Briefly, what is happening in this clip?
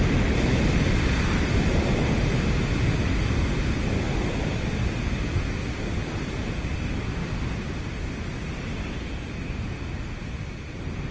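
Loud, steady rushing roar recorded aboard the Armadillo Aerospace Stiga rocket in high-altitude flight.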